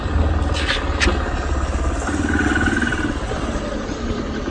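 Hero Xpulse 200 single-cylinder motorcycle engine running at low revs as the bike rolls slowly through a hairpin bend, with wind noise on the microphone. Two sharp clicks come about a second in.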